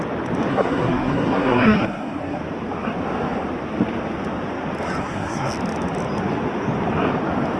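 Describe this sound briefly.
Steady wind and water noise on open water.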